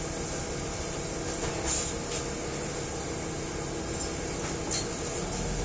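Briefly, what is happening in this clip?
Interior ride noise of a city transit bus: a steady hum of engine, drivetrain and road noise.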